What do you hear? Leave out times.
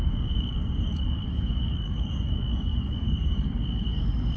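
Grass insects chirping at night in a steady, unbroken high trill on one pitch.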